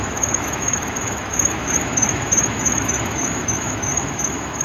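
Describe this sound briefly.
Crickets chirping in a steady, rapid, high-pitched pulse over a faint, soft ambient wash.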